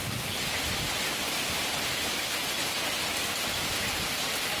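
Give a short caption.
Heavy rain mixed with small hail falling on a lawn and garden foliage: a steady, dense hiss.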